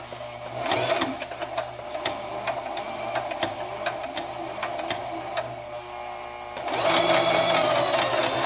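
Brother XL2600 sewing machine stitching a blind hem, its needle mechanism clicking at each stitch in a steady rhythm. It gets louder about six and a half seconds in.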